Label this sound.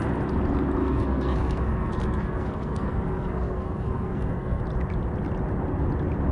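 wind and water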